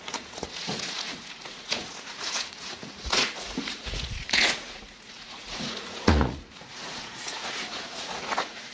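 Bubble wrap and plastic packing film crinkling and crackling in irregular bursts as it is cut with scissors and pulled off a cardboard parcel, with a heavy thump about six seconds in.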